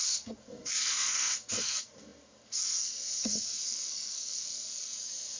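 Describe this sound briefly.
Top-feed airbrush spraying water-based paint, its air hissing in bursts as the trigger is pressed and released.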